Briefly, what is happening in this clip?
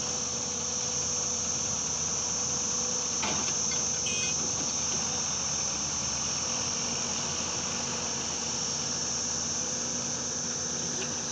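Hyundai crawler excavator's diesel engine running steadily as the machine works, under a loud, continuous high-pitched insect drone.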